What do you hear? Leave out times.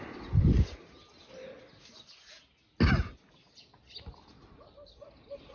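Birds chirping.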